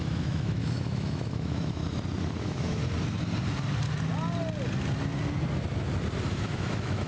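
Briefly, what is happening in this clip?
Engines of a slow convoy of motorcycles and road vehicles running steadily as they pass. Emergency-vehicle sirens give a couple of short blips.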